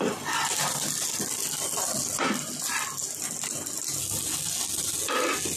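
Egg and vegetable omelette mixture sizzling in a hot frying pan, with a sharp knock about two seconds in and another about five seconds in, as something is moved in the pan.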